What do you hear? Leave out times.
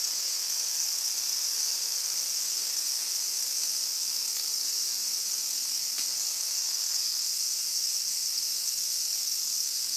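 A steady, high-pitched insect chorus shrilling without a break, with a few faint ticks and taps from small objects being handled over it.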